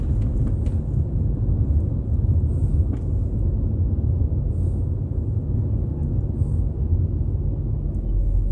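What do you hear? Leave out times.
Car driving, heard from inside.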